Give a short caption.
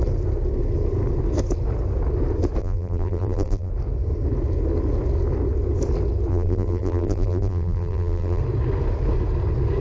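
Wind buffeting a handlebar-mounted action camera's microphone while cycling at about 16 to 18 mph on a concrete path: a loud, steady low roar.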